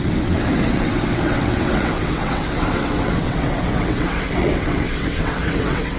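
Pressure washer running steadily: a motor hum under the hiss of the water jet.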